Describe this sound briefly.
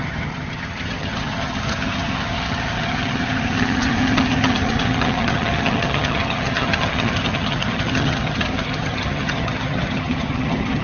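HO scale model train running past on the layout.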